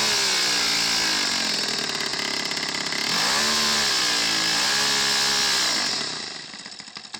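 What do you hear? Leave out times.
YS 110 four-stroke glow engine of a radio-control Spitfire model, with its propeller, running through Keleo scale exhaust stacks. It runs loud, its pitch rising and falling over several throttle-ups and throttle-downs.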